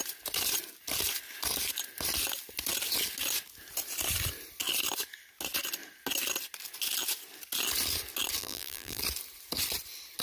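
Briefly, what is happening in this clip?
Digging into loose, rocky bedrock with a rock pick and gloved hands.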